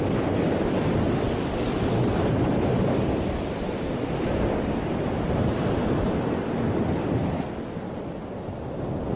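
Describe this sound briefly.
Sea waves breaking on the shore.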